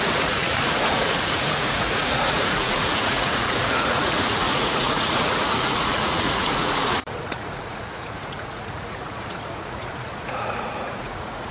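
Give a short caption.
Rushing stream water, a steady even rush.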